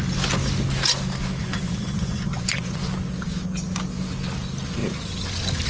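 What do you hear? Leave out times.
Spinning rod and reel being worked from a bass boat.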